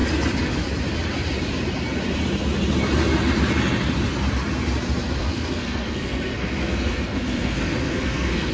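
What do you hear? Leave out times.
Freight cars of a Union Pacific mixed freight train (covered hoppers and tank cars) rolling past at speed: a steady, loud low rumble of steel wheels on rail.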